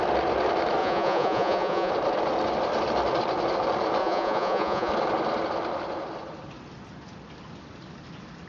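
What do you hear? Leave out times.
16mm-scale live steam locomotive working a train of vans.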